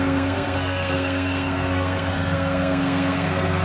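Volvo 160C excavator's diesel engine working steadily under load as the bucket is curled out of the clay and the boom lifts the load, a continuous even drone with several held tones.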